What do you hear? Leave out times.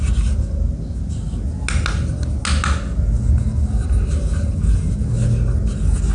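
Metal coin-cell batteries and a red plastic toy bow tie being handled: sharp clicks and scrapes in a few clusters.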